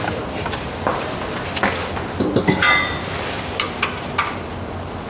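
Scattered light metallic clicks and clinks of a ring spanner being fitted to and turned on the engine's oil drain plug, with one ringing metal clink about three seconds in.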